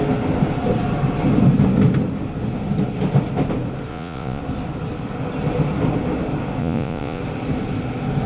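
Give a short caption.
Kawasaki Nippon Sharyo C751B metro train running at speed, heard from inside the carriage: a steady rumble and clatter of the wheels on the rails, with the steady whine of the traction motors.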